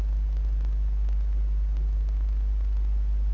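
Steady low electrical hum with hiss and a few faint clicks: the noise floor of an old home-movie soundtrack copied to VHS tape.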